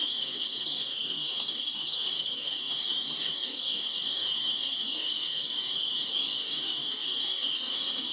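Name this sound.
freight train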